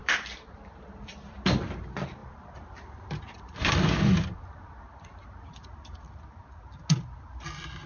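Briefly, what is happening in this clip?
Knocks and clicks from an old wooden drawer and cabinet being handled.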